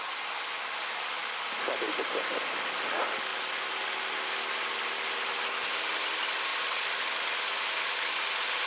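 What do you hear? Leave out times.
Single-engine Jodel DR1050 light aircraft's piston engine at full take-off power, heard inside the cockpit as it runs along a grass strip and lifts into the climb.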